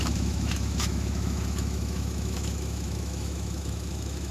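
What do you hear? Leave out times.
Car engine idling, loud and steady, with a few sharp clicks over it.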